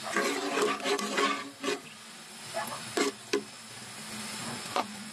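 Pot of vegetables in coconut milk heating on a stove burner, with a low steady hum and a faint hiss under it. A brief pitched, voice-like sound fills the first two seconds, and a few sharp knocks come about three and five seconds in.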